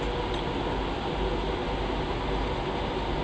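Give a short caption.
Virgin Class 390 Pendolino electric train moving slowly past at close range: a steady hum with a constant whine from its traction equipment.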